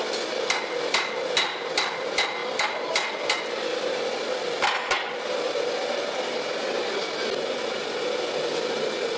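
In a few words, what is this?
hammer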